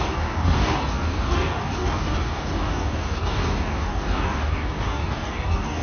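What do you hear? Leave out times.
Norfolk Southern freight train's autorack cars rolling past: a steady low rumble of steel wheels on rail.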